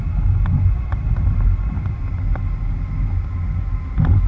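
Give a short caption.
Low rumble of a vehicle's tyres rolling over a rutted dirt road, picked up close by a camera on the front bumper. Occasional knocks from bumps.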